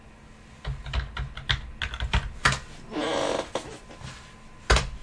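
Computer keyboard typing: a quick run of soft key clicks as a password is typed in, then a single louder keystroke near the end, the Enter key.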